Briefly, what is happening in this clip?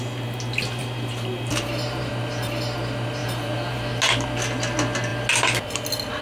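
Oil crackling and sizzling as breaded shrimp deep-fry in a two-handled iron pan.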